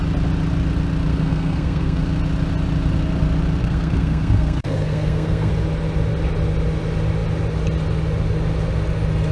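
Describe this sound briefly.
Heavy diesel engines of an excavator and dump truck running steadily in a low drone.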